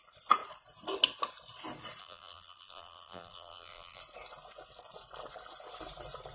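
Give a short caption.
Steel ladle stirring mutton curry in an aluminium pressure cooker.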